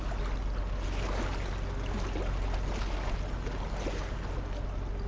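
Steady wash of sea waves and surf, with a low steady hum underneath.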